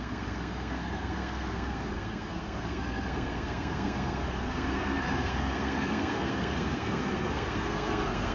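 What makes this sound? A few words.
truck engine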